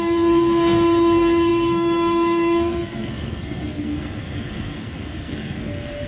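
Locomotive horn sounding one long steady blast that cuts off about two and a half seconds in, followed by a quieter steady rumble.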